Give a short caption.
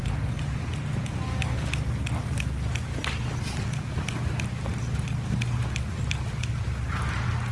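Soft, irregular hoofbeats of an Arabian horse trotting on the dirt footing of an indoor arena, over a steady low hum.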